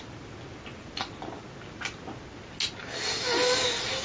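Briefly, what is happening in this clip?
A man eating and breathing between mouthfuls.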